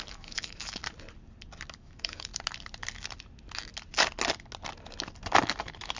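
Foil wrapper of a Pokémon booster pack crinkling and tearing as it is opened by hand, in irregular crinkles that are loudest a little after three and a half seconds in and again near the end.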